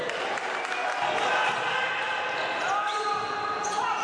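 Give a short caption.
Indoor futsal match in a reverberant sports hall: players and spectators shouting and calling almost continuously, with the ball knocking off feet and the wooden floor now and then.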